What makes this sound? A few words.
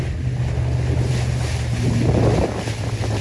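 boat motor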